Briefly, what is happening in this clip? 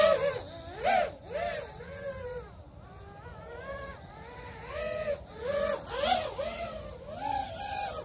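Racing quadcopter's SunnySky Edge 2305 2480KV brushless motors and propellers.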